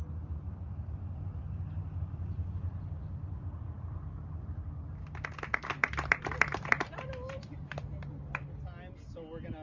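A small group clapping quickly for about a second and a half, with a few last claps trailing off, in applause for a trophy being presented. Before that, a steady low rumble.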